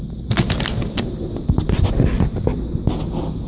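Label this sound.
plastic bag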